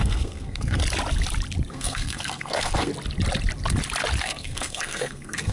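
A hooked small trout thrashing at the water's surface close by as it is reeled in: a run of quick, sharp splashes and water slapping.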